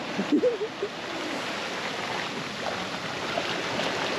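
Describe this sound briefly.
Seawater surging and washing between shoreline boulders, a steady rushing.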